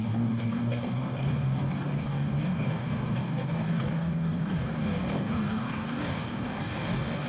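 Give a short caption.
Off-road race buggy engine running hard, heard close up beside the engine, its pitch rising and falling again and again as it accelerates and backs off.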